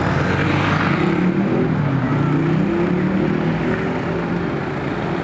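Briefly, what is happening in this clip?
Road traffic passing close by: a heavy truck's engine running.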